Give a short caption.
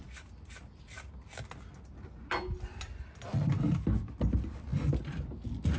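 Hard plastic twist-lock shore-power plugs and yellow cord clicking, scraping and knocking as they are worked into a boat's shore-power inlet.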